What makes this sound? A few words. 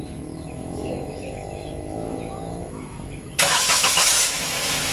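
car engine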